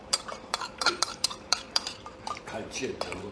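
Metal spoon clinking and scraping against a small bowl while eating: an irregular run of light clicks that starts about half a second in.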